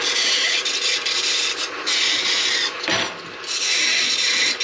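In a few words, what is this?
sink water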